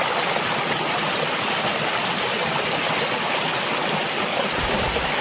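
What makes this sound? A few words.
stream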